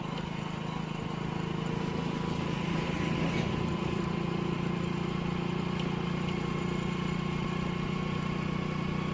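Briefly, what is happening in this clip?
Motorcycle engine running at a steady pitch while riding.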